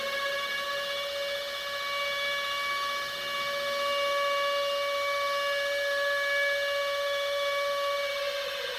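Air-raid warning siren wailing: it reaches its top pitch right at the start, holds one steady note, then begins to wind down about a second before the end. It sounds the alarm for an imminent nuclear attack.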